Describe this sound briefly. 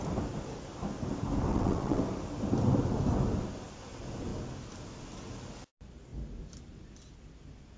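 Thunder rolling over steady rain.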